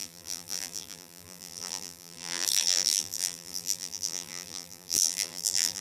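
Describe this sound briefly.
Cellophane wrapper being picked at and peeled off a new deck of playing cards: irregular crinkling and crackling.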